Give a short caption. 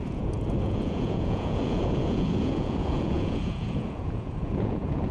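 Loud, steady wind rumbling over the microphone of a camera on a paraglider in flight, from the rush of air past the pilot's harness and risers.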